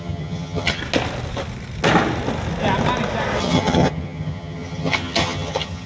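Skateboard wheels rolling on concrete, with a loud clack of the board just after two seconds and a steady roll that cuts off about two seconds later. Near the end come two sharp clacks as the board pops up onto a brick ledge.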